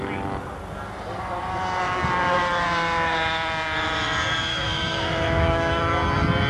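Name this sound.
motorcycle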